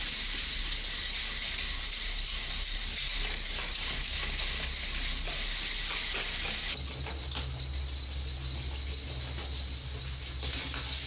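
Hand float rubbing over damp, partly set gypsum plaster on a wall: a steady gritty scraping hiss made of many quick short strokes. The surface has been wetted with a spray bottle and the top layer is being rubbed smooth.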